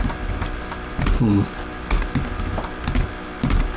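Computer keyboard keystrokes: a handful of separate key presses at an irregular, unhurried pace while code is being edited, with a short hummed 'hmm' about one and a half seconds in.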